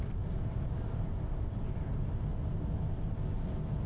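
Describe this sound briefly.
Volvo B9TL double-decker bus's six-cylinder diesel running under way, a steady low rumble heard from inside the bus.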